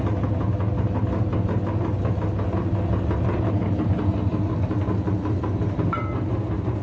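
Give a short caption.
Electric meat grinder running with a steady motor hum while it grinds soap into crumbs, with scattered crackles.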